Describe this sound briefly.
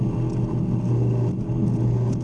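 Benchtop drill press motor running steadily with a strong low hum.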